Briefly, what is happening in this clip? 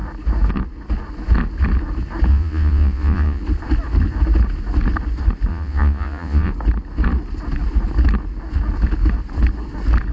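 Wind buffeting the microphone of a camera on a windsurf boom, over the steady rush and slap of water against the windsurf board as it sails fast across chop.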